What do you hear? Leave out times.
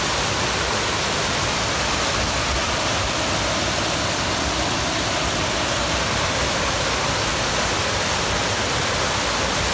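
Creek water rushing steadily over rocks and a small waterfall spilling off a flat rock ledge.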